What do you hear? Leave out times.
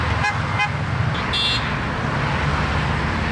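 Steady highway traffic passing below: tyre hiss and engine noise from a stream of cars. Car horns toot over it in short beeps a few times.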